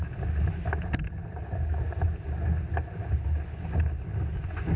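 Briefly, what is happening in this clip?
Musto Performance Skiff sailing fast: heavy wind buffeting on the camera microphone over water rushing and splashing past the hull.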